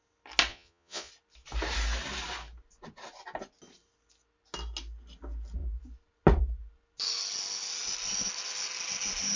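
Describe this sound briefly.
Metalworking on the steel blank of an old cleaver. First come short scratching strokes of a scriber drawn along a steel ruler.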